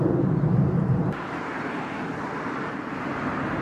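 Road traffic: a low, dull rumble for about the first second, then the steady hiss of cars going by on the street.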